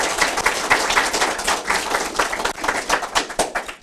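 Audience applauding, many hands clapping together, thinning out and dying away near the end.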